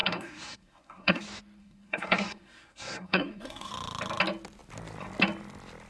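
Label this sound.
ticking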